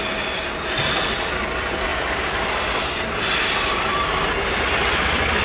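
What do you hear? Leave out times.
Slow-moving train of steam locomotives, 3801 towing the dead, stripped 3830, rolling past.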